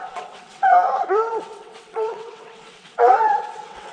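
Hunting hounds baying: four drawn-out bays about a second apart.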